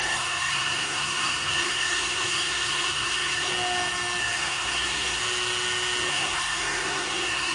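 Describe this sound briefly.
Dremel rotary tool running through its flex-shaft hand piece, a rubber polishing tip grinding down epoxy-filled rivet heads on aluminum skin.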